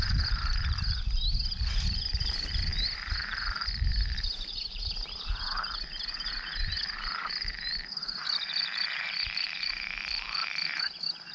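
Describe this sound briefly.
Frogs calling from a small pond, repeated rising-and-falling croaks, over a steady fast high chirring of insects.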